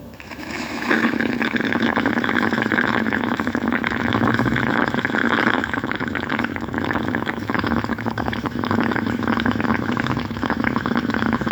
Sound effects > Objects / House appliances
Mate, final sound when drinking Argentine mate...
final sound when drinking Argentine mate Recorded with device: Samsung Galaxy A26 Natural sound, unprocessed.
Mate-tee, Argentina, Mate, Uruguay